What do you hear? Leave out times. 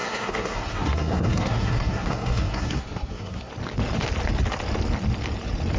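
KTM Prowler Master electric mountain bike rolling over loose rock and gravel: a continuous crunch from the tyres with many small clicks and rattles.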